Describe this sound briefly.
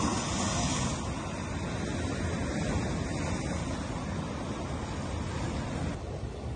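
Ocean waves breaking and washing over a coastal rock platform.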